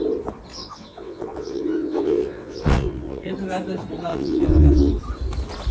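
Doves cooing in a repeated low, wavering call, with small birds chirping. A sharp knock about two and a half seconds in and a low thump about four and a half seconds in.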